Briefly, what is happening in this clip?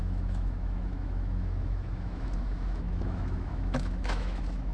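Boat engine running steadily, a constant low hum.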